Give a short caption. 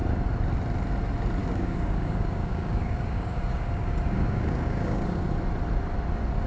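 Motorcycle riding through slow traffic: its engine running under wind rumble on the camera's microphone, with a steady thin whine over a low rumble.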